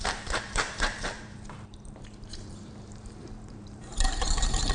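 Hand pepper mill grinding in a few short rasps over a bowl. About four seconds in, a wire whisk starts beating egg yolks in a glass bowl: a fast, loud clatter of wire on glass.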